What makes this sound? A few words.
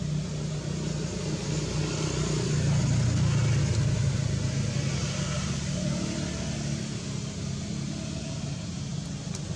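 vehicle engine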